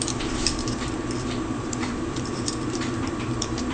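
Galvanized steel wire being bent and handled by hand, giving faint scattered light clicks and ticks over a steady low hum.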